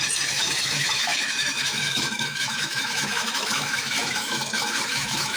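Wire whisk beating milk with caster sugar and salt in a bowl: a steady liquid swishing as the sugar is stirred in to dissolve.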